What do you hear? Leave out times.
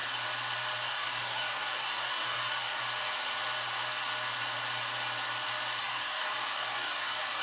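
Benchtop milling machine running steadily.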